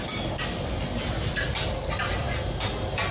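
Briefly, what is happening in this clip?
Utensils at a teppanyaki table.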